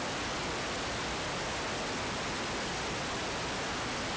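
Loud, even static hiss across all pitches, with no voice or other sound through it: a burst of noise in the recording that drowns out the speech.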